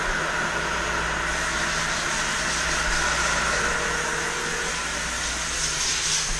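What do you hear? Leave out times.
Steady mechanical hum and hiss inside a tool truck, with a few light knocks.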